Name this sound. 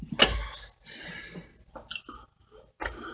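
handling noise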